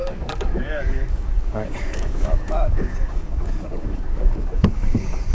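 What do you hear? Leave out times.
Wind buffeting the microphone with a steady low rumble.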